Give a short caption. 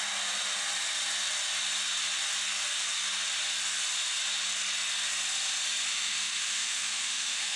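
Fendt 826 Vario tractor's six-cylinder diesel running steadily under load, with a high steady whir from the spinning discs of a Kuhn FC 9530D triple disc mower cutting grass.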